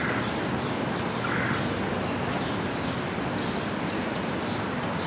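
Outdoor background ambience: a steady noise bed with faint, scattered short bird chirps.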